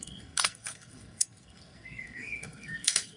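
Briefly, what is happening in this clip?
Small birds chirping and calling, with sharp clicks now and then from hand pruning shears snipping hydrangea stems.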